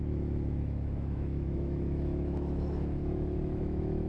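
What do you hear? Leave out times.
KTM motorcycle engine under way, its pitch rising and falling with the throttle.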